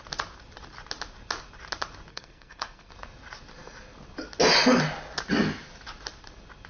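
Scattered light clicks and taps of hands working small control-horn hardware on a foam RC flying wing, with a man's cough about four and a half seconds in, the loudest sound.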